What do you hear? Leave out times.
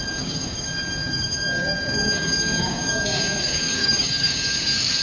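Steady high-pitched electrical whine with a row of overtones over a low mechanical rumble, from the rotary drum dryer's drive.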